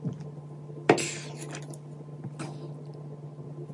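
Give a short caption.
Scattered soft clicks, taps and wet, squishy scraping as a spoon and wooden chopsticks stir and lift thick, saucy rosé tteokbokki and glass noodles in a pan.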